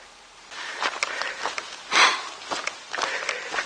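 Hiker's footsteps scuffing and crunching irregularly on a dirt mountain trail while climbing, with his breathing. There is a louder breath about two seconds in.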